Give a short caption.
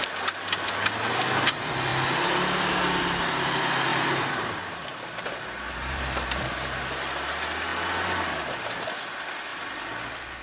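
Land Rover Defender engine driving through soft sand, its note rising and falling as the throttle goes on and off.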